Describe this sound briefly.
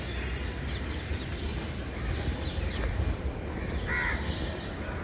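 Outdoor ambience with a steady low rumble.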